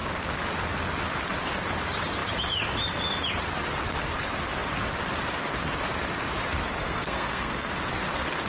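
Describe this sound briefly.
Steady rain falling on forest leaves and undergrowth.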